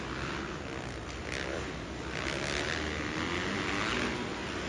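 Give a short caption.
Several motocross dirt bikes racing around an indoor arenacross track, their engines revving up and down over one another.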